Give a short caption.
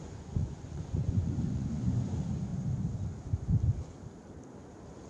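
Surf breaking and washing on a beach, with wind buffeting the microphone.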